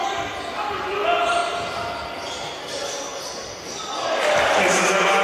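Live basketball game sound in a sports hall: a ball bouncing on the wooden court and players' and spectators' voices, which grow louder about four and a half seconds in.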